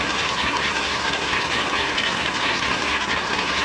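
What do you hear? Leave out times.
Air-cooled Deutz V8 diesel engine of a MAN KAT truck idling steadily, heard up close through the open engine hatch. It has just been restarted after an injector was refitted.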